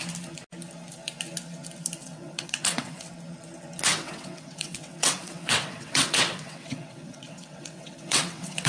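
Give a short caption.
Log fire in a fireplace crackling.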